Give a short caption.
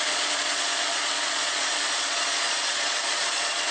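Electric router running steadily at high speed while cutting a walnut tabletop: a constant motor whine over the noise of the cut. The sound changes in character a few times along the way.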